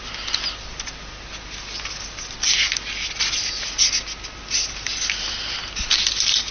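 Paper pages of a book being leafed through: short papery rustles and flicks, thickening near the end with one sharper snap, as a passage is searched for.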